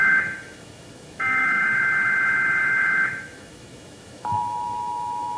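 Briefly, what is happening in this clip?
Emergency Alert System test alert played through a TV speaker: three short bursts of screeching SAME header data tones.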